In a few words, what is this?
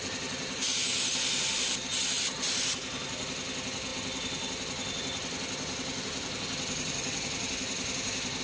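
spray gun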